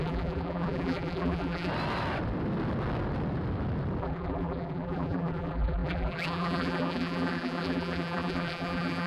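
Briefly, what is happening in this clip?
Loud wind rush on the onboard camera's microphone of a brushless-electric RC plane in flight.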